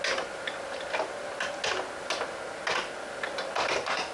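Keys clacking on a breadbin Commodore 64 keyboard as a command is typed, about a dozen irregular keystrokes. Under them runs a faint steady hum from the machine's added cooling fan, which makes it noticeably more noisy. The sound fades out near the end.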